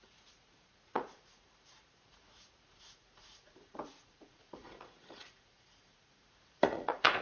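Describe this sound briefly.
Hardwood chair legs and stretchers knocking and clattering on a wooden workbench as they are handled.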